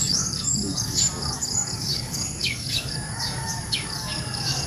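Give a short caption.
Morning chorus of tropical birds: many short, sharp chirps that sweep downward, repeating throughout, over a steady high-pitched insect buzz.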